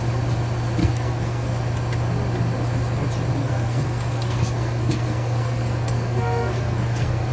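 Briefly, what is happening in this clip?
LiAZ-6213.22 articulated bus's diesel engine running at a steady pitch, a constant low hum heard from inside the passenger cabin.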